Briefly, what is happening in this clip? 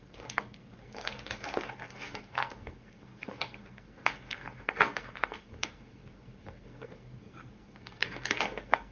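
Plastic food packaging crinkling and crackling in bursts as frankfurter sausages are pulled out of their wrapper.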